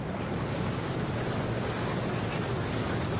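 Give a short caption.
Steady rush of water and wind buffeting the microphone.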